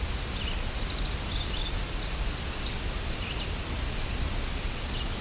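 Steady outdoor background noise with a low rumble, and faint short chirps of small birds at intervals.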